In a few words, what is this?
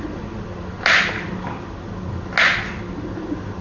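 knife chopping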